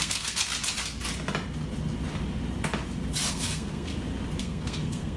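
Kitchen counter handling sounds: a rapid run of small clicks and rustling for about two seconds, then a few scattered sharp clicks and a short scrape, over a steady low hum.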